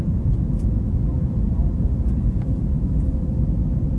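Jet airliner cabin noise in flight: a steady, loud low rumble of engines and airflow, with a faint steady hum above it. A few faint light ticks sound in the cabin.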